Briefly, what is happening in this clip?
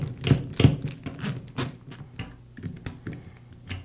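Hand screwdriver turning screws into the plastic housing of a Dremel 395 Moto-Tool.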